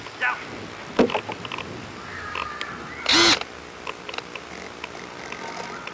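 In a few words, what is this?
ambience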